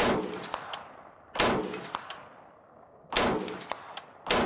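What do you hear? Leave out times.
Five AR-15 rifle shots.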